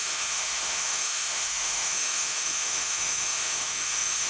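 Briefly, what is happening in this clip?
Erbauer electric jigsaw cutting through chipboard kitchen worktop, its motor and blade running in a series of short cuts that start and stop several times.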